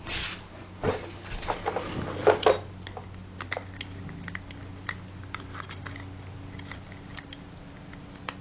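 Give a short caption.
Small plastic clicks and scrapes from handling a leaf blower's fuel cap, its gasket being worked back into place with a pick.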